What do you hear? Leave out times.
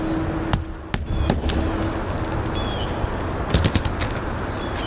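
A hammer driving nails through asphalt roof shingles. The sharp strikes come in irregular groups of a few quick blows per nail.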